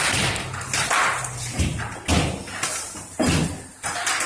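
Drywall being knocked down from a ceiling with a long-handled tool: a series of sharp crashes and thuds about a second apart as sheetrock is struck and pieces hit the floor, echoing in a large bare room.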